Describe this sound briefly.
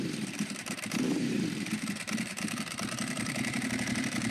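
Ducati Monster S4RS's 998 cc Testastretta L-twin idling through Termignoni carbon silencers.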